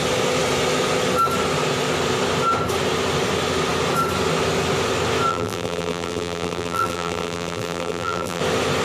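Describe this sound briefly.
Wide-format inkjet printer printing sublimation paper: a steady motor hum as the print-head carriage shuttles back and forth.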